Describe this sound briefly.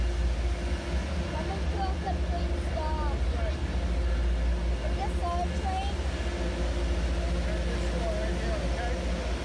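MBTA commuter rail train pulling into the platform and standing, with a loud, steady low rumble throughout.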